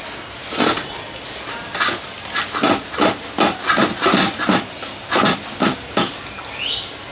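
A series of about a dozen short, soft knocks, coming faster in the middle at about three a second, then stopping.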